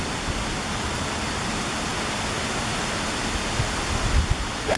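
Steady outdoor hiss, then about five seconds in a single sharp click of a 4-iron striking a golf ball off the tee.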